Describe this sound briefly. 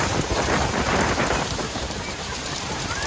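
Steady rushing roar of Niagara's Horseshoe Falls, heard from a tour boat on the river close below it. The noise swells and eases in uneven waves.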